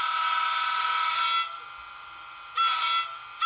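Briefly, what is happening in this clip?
Sampled multi-chime train horn from the DCC sound decoder of an Atlas N-scale NJ Transit ALP-45DP locomotive, played through its tiny on-board speaker. It sounds in blasts of long, long, short, long, the standard grade-crossing signal.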